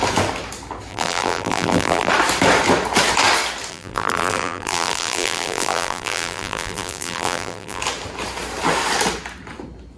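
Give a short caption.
Handling noise as a boxed porcelain bust is unpacked: cardboard box and packing material rustling and scraping, with an irregular run of knocks and clicks.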